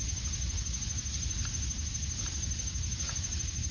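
Outdoor ambience of insects trilling steadily at a high pitch over a low rumble, with a few faint clicks.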